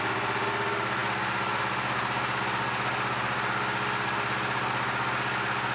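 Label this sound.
motorcycle engine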